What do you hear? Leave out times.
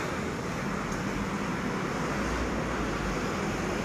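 Steady road traffic noise from cars and motorcycles on a busy multi-lane city road.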